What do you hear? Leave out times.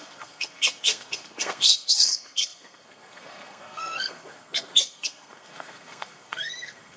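Baby macaque crying: several bouts of high-pitched squealing cries, some rising in pitch, with pauses between.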